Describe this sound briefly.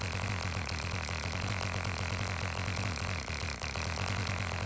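Gotham Deezil single-cylinder two-stroke model diesel engine running fast and steady, spinning its propeller.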